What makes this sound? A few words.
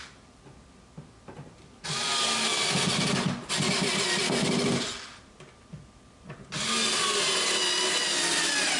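cordless drill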